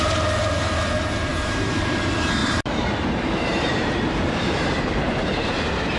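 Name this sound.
freight train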